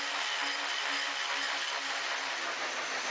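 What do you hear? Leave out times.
A motor-driven experimental rotating rig spinning at speed: a steady mechanical whir with a low hum that pulses gently as it turns.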